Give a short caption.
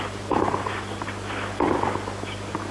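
Tennis ball hit back and forth in a baseline rally on a clay court.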